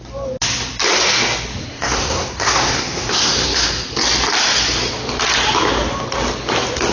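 Inline hockey sticks and puck clacking on a plastic tile rink floor: a run of sharp knocks about every half second, each echoing in the rink.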